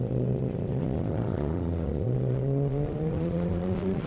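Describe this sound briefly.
Kawasaki ZX-6R's inline-four engine running at steady low revs on the move.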